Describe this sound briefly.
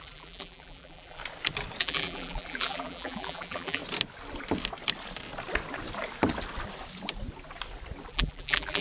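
Paddle strokes in calm creek water.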